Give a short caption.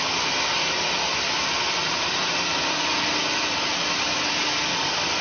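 Band sawmill running steadily, its blade cutting lengthwise through a bayur log.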